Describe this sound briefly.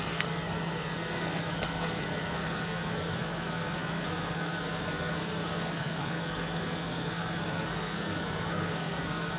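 Vacuum cleaner motor spinning up.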